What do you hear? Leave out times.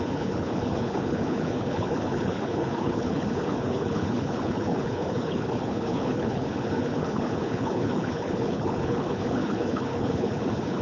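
Creek water running over rocks: a steady rush with no change in level.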